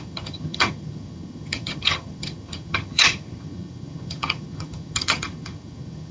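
Small plastic clicks and taps from the pop-up headlights of a plastic 1/16-scale model car being worked by hand. The clicks are scattered and irregular, and the loudest comes about two and a half seconds in.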